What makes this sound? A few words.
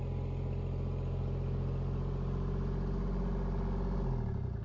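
tractor engine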